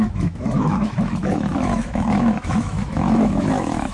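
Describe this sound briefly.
A lion and a tiger fighting: continuous loud growling, snarling and roaring with no pauses.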